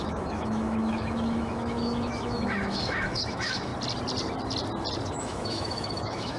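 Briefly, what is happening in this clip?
Birds calling: short, harsh calls repeated in quick runs of four to six, coming several times, over a low steady hum and background hiss.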